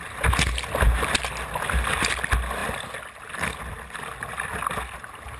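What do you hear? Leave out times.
Whitewater rapids rushing and splashing against a kayak's bow as it runs the channel.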